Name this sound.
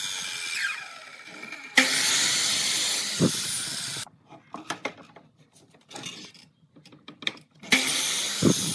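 miter saw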